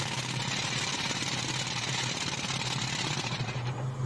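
DTF powder shaker and curing unit running with a steady low machine hum. A harsh hissing rattle starts just after the beginning and cuts off about three and a half seconds in.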